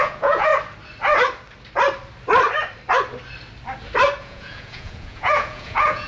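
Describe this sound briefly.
Dogs barking rapidly and repeatedly.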